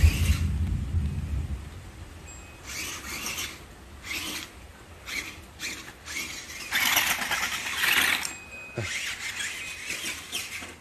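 Battery-powered Grave Digger Freestyle Force RC monster truck driving in short spurts, its electric motor and tyres running in about five bursts of a second or so each. A low rumble comes first.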